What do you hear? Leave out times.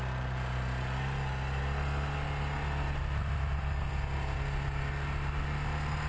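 1984 BMW R100RS air-cooled flat-twin (boxer) motorcycle engine running under way, with wind and road noise.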